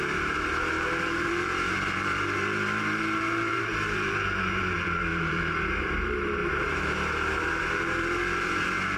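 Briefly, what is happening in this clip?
A Sportsman stock car's V8 engine heard from inside the cockpit at racing speed, loud throughout.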